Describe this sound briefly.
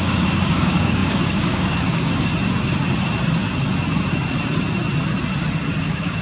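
Low, steady rumble of an airplane passing overhead, slowly fading away.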